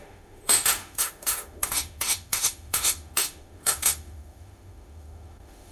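Steel spoon clinking and scraping against a small metal pan, a quick run of about a dozen sharp clinks, as roasted grated coconut is knocked out of the pan into a pressure cooker.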